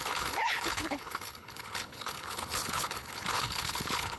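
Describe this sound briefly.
Rustling, crackling handling noise from a phone's microphone as fingers shift and rub on the handheld phone.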